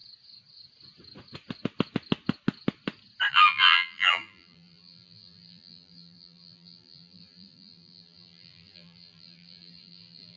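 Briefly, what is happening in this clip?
A red jungle fowl rooster beats its wings in a quick run of about a dozen flaps.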